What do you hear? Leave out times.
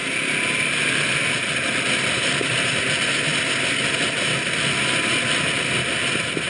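Motorcycle riding along a winding road, heard from a camera mounted on the bike: rushing wind and the engine.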